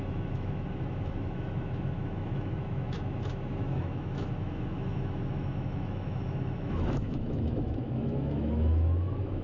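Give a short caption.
Tractor engine running steadily, heard from inside the cab.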